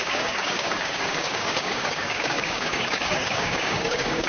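Audience applauding: many hands clapping in a dense, steady stream.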